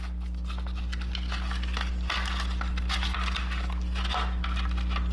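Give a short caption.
Scattered clicks and knocks of wiring-harness plug connectors and wires against a motorcycle headlight shell as they are fed through its openings, over a steady low hum.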